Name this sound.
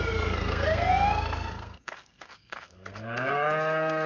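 tractor engine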